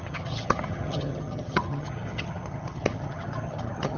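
Pickleball paddles striking the plastic ball during a rally: three sharp pops about a second apart, the middle one loudest.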